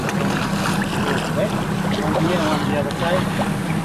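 Motorboat underway at sea: the engine's steady hum under the rush of wind and water.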